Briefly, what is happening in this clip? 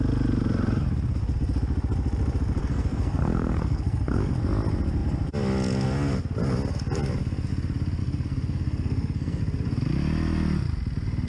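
KTM enduro dirt bike's engine heard close up from on the bike, the revs rising and falling in repeated surges as it is ridden.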